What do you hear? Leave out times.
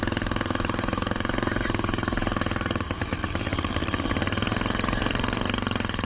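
Several small ATV and three-wheeler engines running close by, blending into a steady drone.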